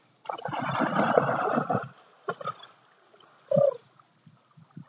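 Giant Schnauzer splashing through shallow lake water as it bounds in and starts to swim, with the loudest burst of splashing from about a half to two seconds in, then quieter paddling.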